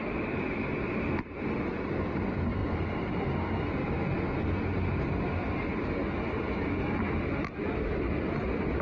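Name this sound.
subway train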